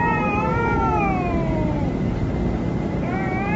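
Two cats squaring off, with long drawn-out yowls: the first rises and then falls over about two and a half seconds, and a second begins near the end. This is the warning caterwaul of cats in a territorial standoff.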